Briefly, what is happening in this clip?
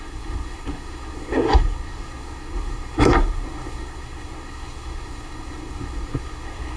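Knocks and clunks of a Yamaha YZ250 aluminium crankcase half being fitted down over the crankshaft and gearbox shafts onto the other case half.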